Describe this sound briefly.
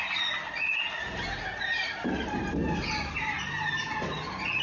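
Many caged canaries chirping, short overlapping calls all the way through.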